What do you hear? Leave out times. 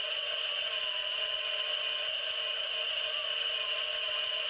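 Motor-driven 3D-printed plastic gear train spinning at high speed in a water-filled housing, a loud, steady, high-pitched multi-tone whine.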